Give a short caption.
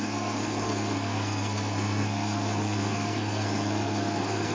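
Farm tractor's diesel engine running steadily under load, hauling a log-laden trailer through deep mud, with an even low hum that holds its pitch.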